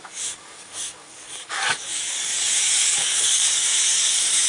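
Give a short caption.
Narrow-gauge steam locomotive letting off steam.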